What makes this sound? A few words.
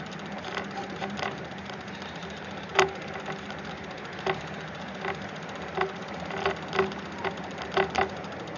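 footsteps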